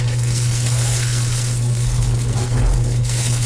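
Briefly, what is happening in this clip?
Loose plastic disposable gloves crinkling in irregular bursts as hands cut and pull apart raw chicken, with a few small clicks of the knife on the cutting board, over a steady low hum.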